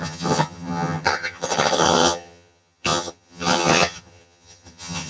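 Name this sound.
kitchenware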